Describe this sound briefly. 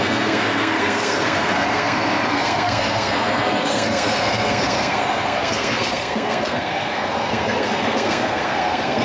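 A long container freight train's wagons rolling past, wheels clicking and rumbling steadily on the rails, with a few brief high-pitched wheel squeals.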